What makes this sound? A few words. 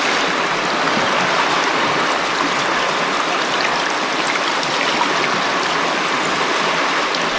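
river water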